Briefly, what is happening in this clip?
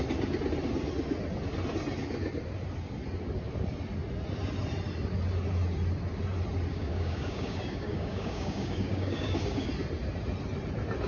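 Double-stack intermodal freight cars rolling past at close range: a loud, steady rumble of steel wheels on rail with repeated clatter from the wheels and joints.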